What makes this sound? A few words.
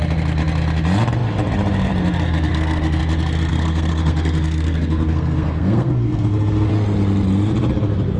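car engine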